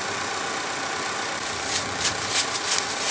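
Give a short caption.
Paper towel rubbing over a glued wooden rocker held in a vise, wiping off excess glue.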